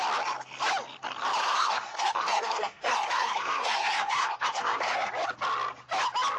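Two dogs scuffling on leashes, barking and yelping loudly, almost without pause.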